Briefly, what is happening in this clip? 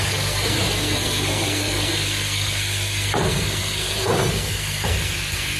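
Salvamac Salvapush 2000 optimising cross-cut saw running an automatic cutting cycle. Its motors hum steadily while the pusher drives the timber through.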